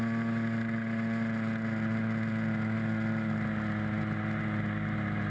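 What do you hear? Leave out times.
RC airplane engine running close to the microphone, holding a steady high idle.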